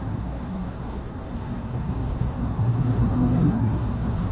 Electric Cicadas, Alexandria, Louisiana, USA - Electric Cicadas
Okay, not really electric but listen... Dogs barking, squirrel chatter, bugs, traffic, birds.
Tascam DR100 MK2
Alexandria, LA, USA, September 2012